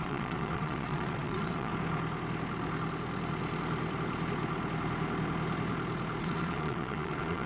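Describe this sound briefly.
New Holland Boomer 41 compact tractor's diesel engine running as the tractor drives.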